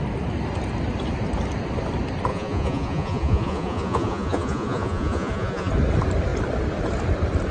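Steady rush of a flowing stream, with a few faint ticks and small splashes scattered through it.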